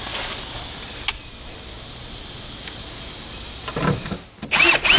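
Ryobi cordless drill/driver whirring in a few short bursts near the end, its pitch rising and falling as it spins up and stops, driving the screws of a plastic taillight lens.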